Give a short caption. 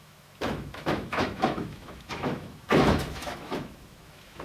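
Wood knocking and scraping as a board is pushed and tapped into place along a wooden floor edge.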